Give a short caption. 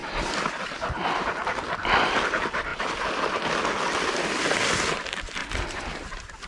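Pointing dog panting hard close by, in quick in-and-out breaths.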